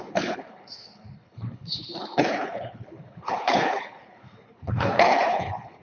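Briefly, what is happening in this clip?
Spectators chatting among themselves, several voices overlapping, with a few short sharp knocks now and then.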